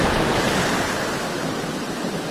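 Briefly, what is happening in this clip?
Ocean surf breaking and foaming whitewash washing around the shallows, loud and continuous.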